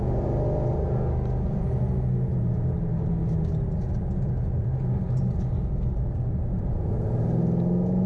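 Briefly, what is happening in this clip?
Supercharged 6.0-litre L77 V8 of a Holden VE SS-V Redline ute running hard at race pace.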